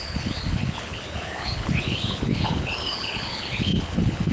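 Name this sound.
bird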